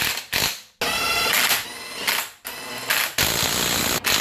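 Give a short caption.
Cordless impact wrench running lug nuts down onto a car wheel in a series of short bursts.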